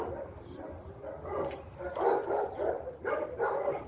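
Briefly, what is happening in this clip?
A dog barking and yipping in short bursts that come in quick, irregular runs.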